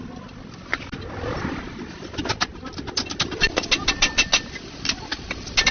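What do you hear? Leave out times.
Quick runs of ringing hammer blows on steel rivets, as a new friction lining is riveted onto a truck drum-brake shoe held on a post anvil.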